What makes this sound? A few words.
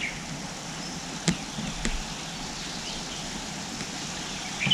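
bird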